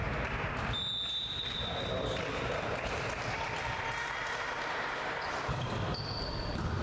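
Echoing gym din during a volleyball match: players' voices and a ball thudding on the court. About half a second in comes a long, high, steady whistle lasting over a second.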